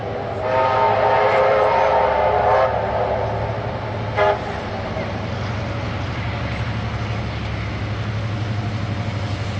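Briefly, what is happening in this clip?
Steam locomotive's whistle blowing two long blasts, each a chord of several tones.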